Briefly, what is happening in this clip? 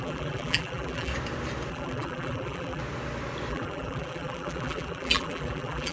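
Knife and fork clicking and scraping on a plate while cutting asparagus: a few short, sharp clicks, three of them standing out, over a faint steady room hum.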